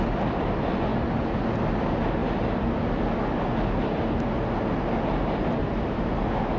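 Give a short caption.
An R160 subway train moving past along the platform, its wheels on the rails making a loud, steady rush with scattered clicks.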